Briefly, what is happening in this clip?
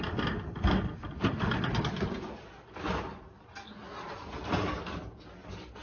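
Sheet-metal garden shed door sliding and rattling open.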